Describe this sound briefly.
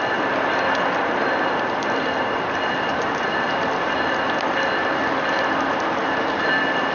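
VIA Rail GE P42DC Genesis diesel locomotive pulling a passenger train slowly out of the station, its running noise steady with a constant high-pitched whine on top. A few sharp clicks come from the wheels over the trackwork.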